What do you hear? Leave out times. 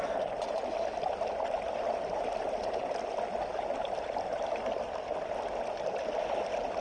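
Steady rush of a shallow, rocky river flowing, with a few faint clicks on top.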